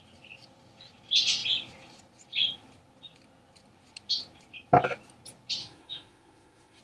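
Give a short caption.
Folded wallpaper and book pages being handled and cut with scissors.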